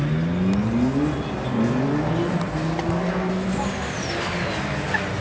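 Tuned street car's engine accelerating through the gears: its pitch climbs, drops at a gear change about a second in, climbs again and drops at a second shift, then holds steady.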